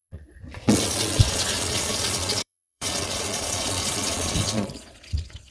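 Kitchen mixer tap running water into the sink in a steady rush that cuts off sharply, starts again a moment later and fades out near the end; the water flowing through the IKEA RINGSKAR mixer is leaking from its pull-out spray hose.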